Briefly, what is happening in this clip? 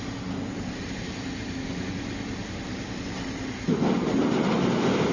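Corn harvesting machine running steadily.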